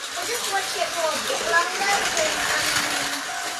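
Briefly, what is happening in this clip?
Battery-powered Tomy Plarail toy trains running laps on plastic track.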